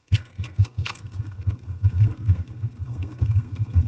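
Fast typing on a computer keyboard: a dense, steady run of key clicks that starts just after the beginning.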